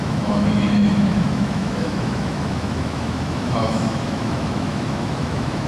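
A man speaking into a microphone in short, faint snatches over a steady background hiss.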